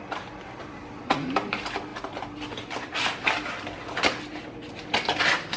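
Objects being handled at close range: a string of sharp clicks, clinks and knocks with short bursts of rustling.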